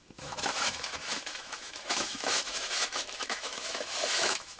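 Cardboard box and plastic packaging rustling and crinkling as they are handled, in irregular rustles with a few sharper crackles.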